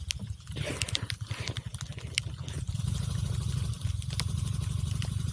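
Suzuki Burgman Street 125 scooter's single-cylinder engine running at low revs with an even low throb, with scattered sharp ticks over it.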